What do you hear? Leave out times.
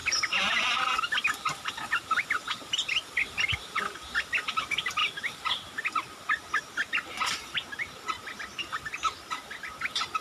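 Olive-winged bulbuls calling: a continuous run of short, quick chirping notes over a steady thin high tone.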